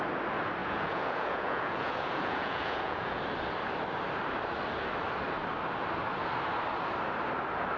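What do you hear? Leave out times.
Boeing 787-9 airliner rolling out after touchdown, its jet engines in reverse thrust: a steady, unbroken rushing jet noise.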